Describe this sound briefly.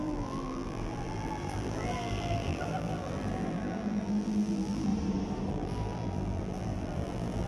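The Riddler Revolution thrill ride running: a loud, steady mechanical rumble.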